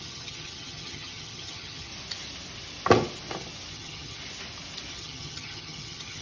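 Lamb chops sizzling steadily in a frying pan, with faint repeated scraping ticks of a vegetable peeler stripping carrots. A single loud knock about two and a half seconds in, followed by a smaller one.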